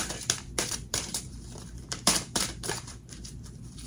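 A deck of tarot cards being shuffled by hand: a string of quiet, irregular card slaps and rustles, a few a second.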